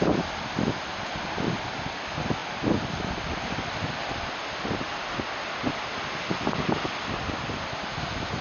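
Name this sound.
wind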